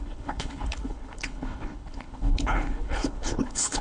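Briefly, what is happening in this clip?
Close-up eating sounds of a man biting and chewing pieces of a boiled fish head by mouth: a run of short wet clicks with a few brief louder noisy bursts.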